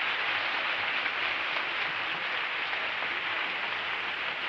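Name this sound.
audience applause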